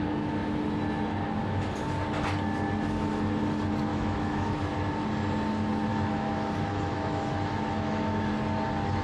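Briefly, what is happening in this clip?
Metal lathe running with a steady hum of several constant tones, turning a steel exhaust-mount boss.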